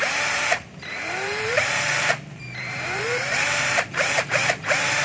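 12-volt cordless drill-driver run with repeated trigger pulls after being switched to reverse. The motor spins up with a rising whine, runs a second or so, stops, and starts again several times, with a few quick blips about four seconds in.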